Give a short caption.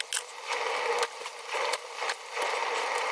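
Small metal parts of an old Elna sewing machine clicking, clinking and scraping under a screwdriver and fingers as it is taken apart.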